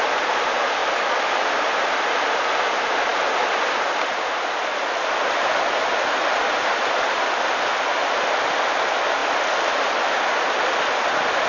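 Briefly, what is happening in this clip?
Steady rushing of fast-flowing river water tumbling over rocks and rapids.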